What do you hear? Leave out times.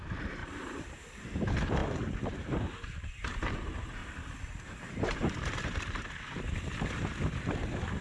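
Mountain bike ridden fast down a dirt trail: wind noise on the camera's microphone and tyre rumble, with repeated sharp knocks and rattles from the bike over roots, bumps and wooden planks.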